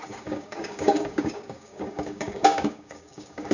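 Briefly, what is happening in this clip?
Dishes being washed by hand in a kitchen sink: water running and splashing, with frequent short knocks and clinks of dishes and a plastic colander being handled.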